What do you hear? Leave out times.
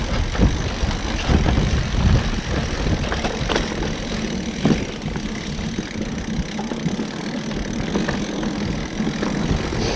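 Mountain bike ridden fast along a dirt singletrack: wind rumbling on the camera microphone over the sound of tyres rolling on dirt, with frequent knocks and rattles as the bike goes over bumps.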